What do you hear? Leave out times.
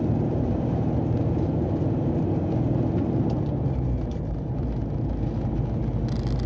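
Heavy truck's diesel engine and road noise heard from inside the cab while driving, a steady drone.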